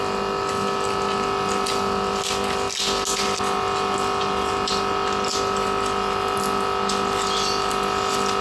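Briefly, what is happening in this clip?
Eating by hand: scattered short wet clicks and smacks of chewing and of fingers picking at fried fish and rice, over a steady background hum.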